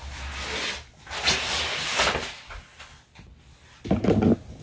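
Rustling and handling noises as a small dog is picked up off a grooming table, then a short clatter of knocks about four seconds in.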